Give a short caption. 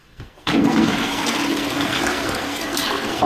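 Wall-hung toilet with a concealed cistern flushing.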